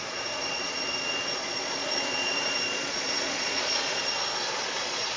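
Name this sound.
leaf blower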